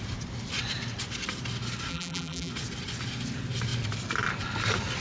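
Used engine oil trickling in a thin stream into a drain pan as the old oil filter is worked loose. A few short scraping clicks of handling come about four and four and a half seconds in.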